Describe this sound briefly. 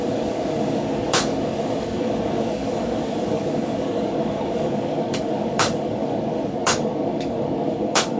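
Hammer blows on a hot steel bar resting on a steel swage block.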